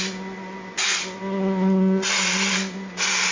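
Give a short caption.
A fly buzzing steadily while an aerosol spray can is sprayed upward in four hissing bursts, each longer than the last.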